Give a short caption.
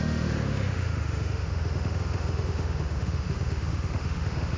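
Motorcycle engine revving, its pitch climbing and falling back several times over a steady low drone.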